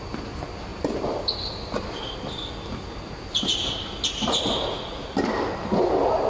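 Tennis rally on an indoor hard court: several sharp pops of rackets striking the ball and the ball bouncing, with short high squeaks of shoes on the court in between.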